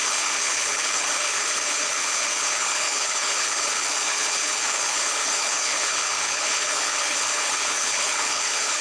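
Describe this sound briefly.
Film projector running: a steady mechanical whir with a constant high hiss that does not change.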